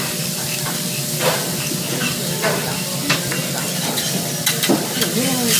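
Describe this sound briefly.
Thick slabs of Kobe beef sizzling on a hot teppanyaki steel griddle.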